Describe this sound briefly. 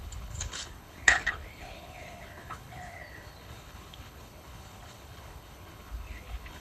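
Hand saw cutting across a green bamboo pole in two bouts of rapid back-and-forth rasping strokes.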